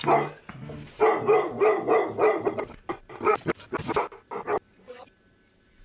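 A dog barking repeatedly in quick bursts, mixed with a person's voice, dying down about five seconds in.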